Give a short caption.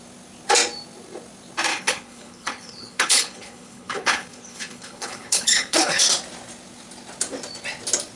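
Metal clicks and clanks of hands and tools working the bolts and tubes of a Honda HR194 push mower's handle as it is taken off. The knocks come irregularly.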